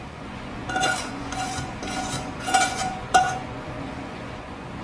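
Metal spoon scraping caramel off the rim of a pan, clinking against the metal about five times in quick succession, with a light ringing on each stroke; the last one is a sharp tap.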